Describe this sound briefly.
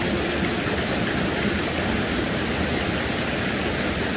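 Shallow mountain stream running over rocks, a steady rush of water.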